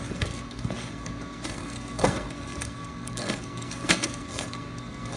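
Cardboard boxes and packaging being handled: scattered rustles and knocks, the loudest about two and four seconds in, over a steady mechanical hum with a thin high tone.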